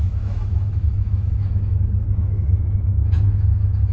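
Steady low rumble of a Schindler elevator car travelling in its shaft, heard from inside the car, with a single click near the end.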